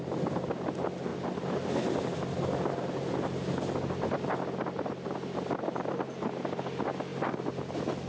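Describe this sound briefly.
Wind buffeting the microphone on the open observation deck of the moving Twilight Express Mizukaze train, over the train's steady running noise with a low drone.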